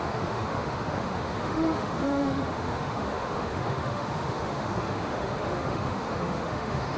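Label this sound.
rushing water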